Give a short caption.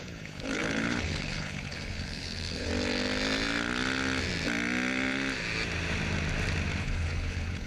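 Dirt bike engine being ridden on a dirt track, its pitch rising and falling as the throttle opens and closes.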